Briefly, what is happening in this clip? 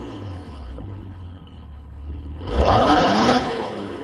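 Maserati Ghibli SQ4's 3.0-litre twin-turbo V6 through a Tneer cat-back exhaust, revved at a standstill from idle.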